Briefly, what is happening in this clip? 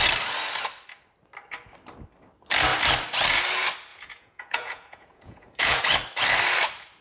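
Power drill-driver with a half-inch socket running in five short bursts, spinning the cylinder head bolts out of a Tecumseh HS50 small engine.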